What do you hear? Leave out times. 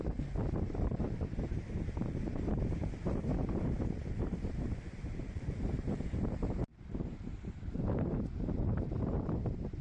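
Strong sea wind buffeting the phone microphone in a heavy, uneven rumble, over surf breaking on the shore.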